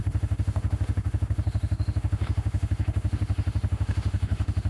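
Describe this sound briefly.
Yamaha four-wheeler's engine idling steadily, with light clatter and a few high chirps over it.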